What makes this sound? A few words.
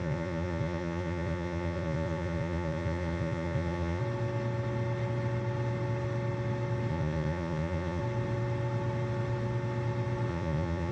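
HVAC unit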